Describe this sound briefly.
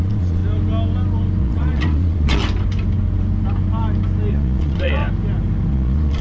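A JCB 3-tonne mini excavator's diesel engine running steadily under digging load, heard from inside the cab. Several sharp knocks are heard as the bucket works the soil and stones in the trench.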